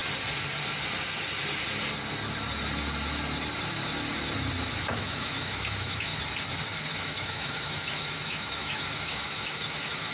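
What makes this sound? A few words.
band saw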